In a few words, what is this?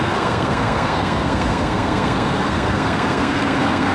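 city ambience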